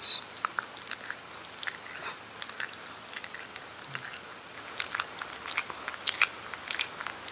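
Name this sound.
dog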